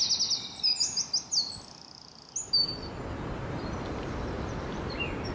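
Songbird singing: a fast, high trill of rapidly repeated notes that stops about one and a half seconds in. After that, a faint steady outdoor hiss with a few soft, distant chirps.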